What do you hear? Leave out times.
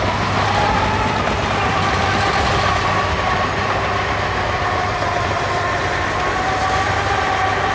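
Cat 953D track loader's diesel engine running as the machine travels, with a whine that rises and falls.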